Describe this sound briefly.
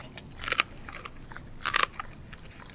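Doberman chewing a raw meal of turkey neck, chicken feet and pork skin, with sharp, irregular crunches.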